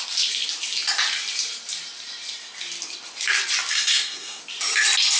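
Wet rubbing and splashing of hands lathering a foaming cleanser over a face, getting louder and steadier near the end.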